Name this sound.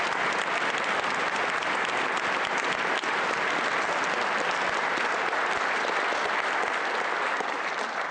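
applause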